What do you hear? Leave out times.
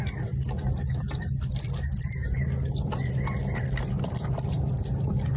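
A cat eating shredded wet cat food from a plate: faint, quick wet chewing and smacking clicks, over a steady low hum.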